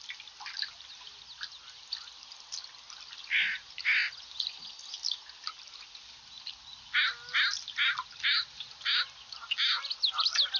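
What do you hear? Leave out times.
Ducks calling in bouts of short, quickly repeated calls, several bouts one after another. A few soft knocks or drips come in between.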